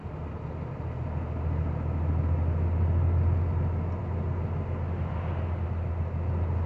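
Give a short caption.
Truck engine droning steadily with road noise while driving on the highway.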